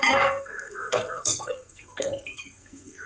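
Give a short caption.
Chopsticks and a spatula scraping and knocking against a frying pan as cooked clam meat is scraped out of it into a pot.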